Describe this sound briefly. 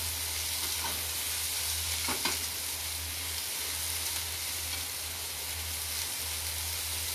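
Food sizzling steadily in a hot frying pan, with a few light clicks of a utensil against the pan and a steady low hum underneath.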